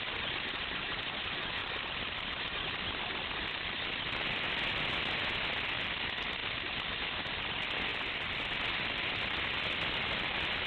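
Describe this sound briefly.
Radio-controlled car driving over grass and gravel, heard from its onboard camera: a steady, dense crackling rattle of the chassis and drivetrain shaking over rough ground. It gets louder and harsher in stretches.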